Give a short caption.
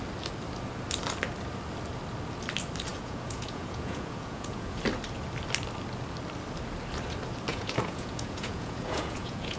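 Play-Doh crackle slime, clear with small beads, being stretched and squeezed by hand.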